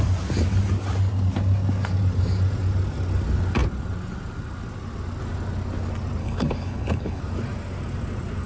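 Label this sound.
car door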